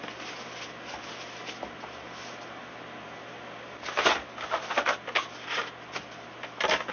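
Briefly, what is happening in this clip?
Brooder supplies being handled and set out.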